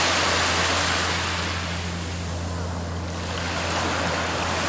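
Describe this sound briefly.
Small ocean waves breaking and washing up a sandy beach.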